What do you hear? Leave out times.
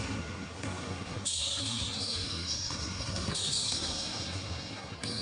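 Basketball bouncing on a hardwood gym floor, echoing in a large hall.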